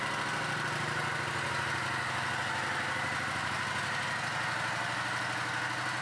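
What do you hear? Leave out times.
Kawasaki Vulcan 900 Custom's V-twin engine being started: a short click.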